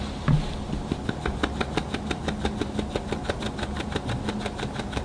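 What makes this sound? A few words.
sieve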